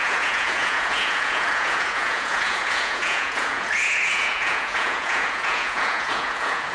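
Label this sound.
applause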